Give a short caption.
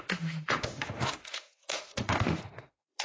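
Creative Memories Border Maker punch with a Pyramid Keyhole cartridge being pressed down again and again along a sheet of scrapbook paper: a series of sharp thunks and clicks in clusters, with short pauses while the paper is moved on.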